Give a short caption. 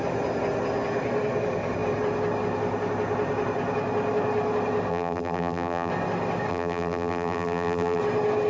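Two-colour printing and lamination napkin paper machine running steadily, a dense mechanical clatter of rollers and folding mechanism over a steady hum.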